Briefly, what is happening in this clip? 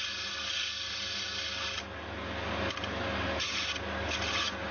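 Disc sander running with a thin metal blade held in pliers grinding against its abrasive disc, a steady gritty rasp over the motor hum.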